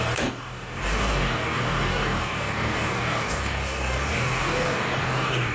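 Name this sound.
van door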